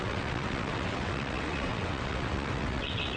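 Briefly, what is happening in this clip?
Beach ambience: a steady wash of surf noise.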